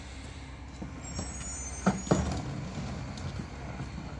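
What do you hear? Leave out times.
Mack GU garbage truck with a Leach rear-loader body running at low idle with a steady diesel hum.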